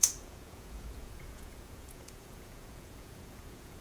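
Small plastic LEGO pieces being pressed and snapped together by hand: one short sharp click just after the start, then a couple of faint ticks over quiet room tone.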